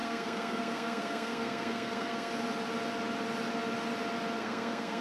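TIG welding arc on 304 stainless steel exhaust tube: a steady hiss with a constant electrical hum under it.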